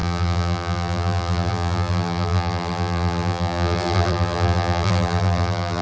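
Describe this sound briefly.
Diesel engine of a small crawler bulldozer running hard under load as it pushes over trees and brush.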